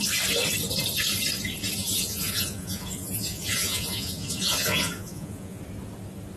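Fish stock poured from a glass jar into a Thermomix's stainless-steel mixing bowl, splashing for about five seconds, with a last gush near the end as the jar is tipped right up.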